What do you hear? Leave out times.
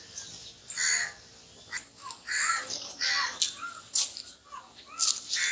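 Crows cawing repeatedly.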